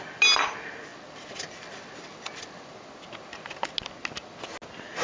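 Small metal clinks and ticks from hand tools on the crankshaft pulley bolts as the already-loosened bolts are spun out. Two sharp clinks at the start, the second with a short metallic ring, then faint ticking and one more sharp click about four seconds in.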